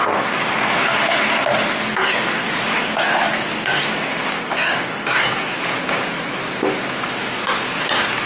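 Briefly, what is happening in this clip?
Shrimp, chicken wings and onion sizzling steadily in an iron wok, with the metal wok ladle scraping and clanking against the pan as the food is stir-fried.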